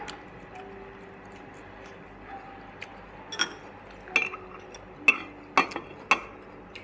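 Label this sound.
utensils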